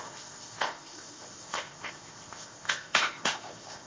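Clear plastic berry punnets being handled on a kitchen counter: a series of sharp plastic clicks and taps, about six in all, three of them close together near the end.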